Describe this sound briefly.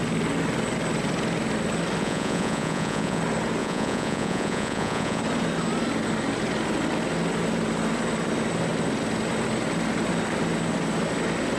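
Bell 412EPI twin-turbine helicopter running on the ground with its rotor turning: a steady turbine and rotor drone with a constant high-pitched whine.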